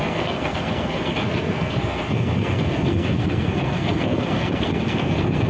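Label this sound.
boat engine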